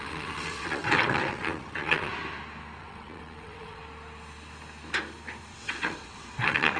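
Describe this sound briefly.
Komatsu PC200 long-reach excavator's diesel engine running steadily while its bucket digs into a pile of crushed stone, with repeated bursts of gravel scraping and rattling.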